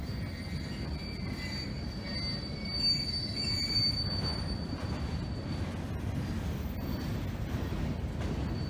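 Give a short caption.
Freight train cars, mostly empty flat cars, rolling past over a grade crossing with a steady low rumble.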